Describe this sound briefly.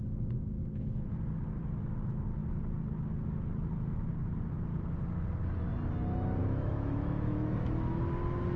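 Supercharged 6.2-litre HEMI V8 of a 2020 Dodge Challenger Hellcat Widebody, heard from inside the cabin with road noise, running as a steady low rumble while cruising.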